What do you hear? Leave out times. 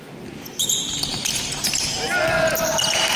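Basketball bouncing on a hardwood gym floor during play.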